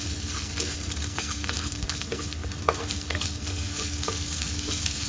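Frozen shrimp pilaf sizzling in a cast-iron skillet while a plastic rice paddle stirs and scrapes it around the pan, with many short scrapes and clicks over a steady frying hiss.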